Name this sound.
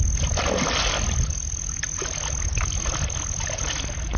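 water splashing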